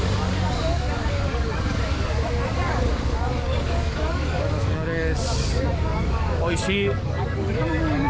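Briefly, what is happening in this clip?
A large crowd shouting and talking over one another, with police motorcycle engines running low and steady as the bikes ride slowly through the crowd.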